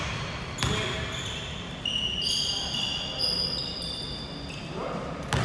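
Basketball bouncing on the court, three sharp thuds, with short high squeaks of sneakers on the floor in between.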